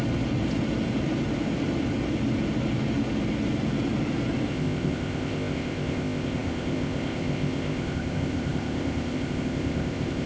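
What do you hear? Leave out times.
Steady cabin drone of a Boeing 737-800 on approach, heard over the wing.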